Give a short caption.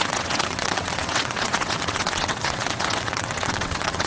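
Rain falling in large drops, a steady dense spatter of many small ticks.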